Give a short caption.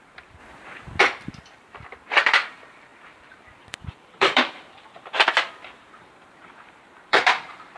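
BB rifle shooting.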